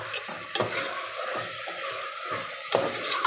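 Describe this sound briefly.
Raw mutton pieces sizzling in hot oil in a pressure cooker while a spatula stirs them, scraping and knocking against the pot.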